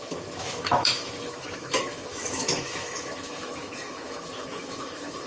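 A rolling pin knocking and rolling on a board as dough is rolled out thin: a few sharp knocks in the first three seconds, then a faint steady hiss.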